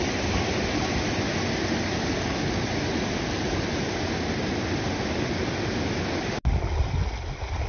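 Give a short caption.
Rushing water heard in several cuts.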